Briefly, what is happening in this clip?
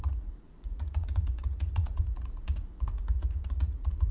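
Continuous typing on an M1 MacBook Air's built-in scissor-switch Magic Keyboard: a rapid, unbroken run of key taps.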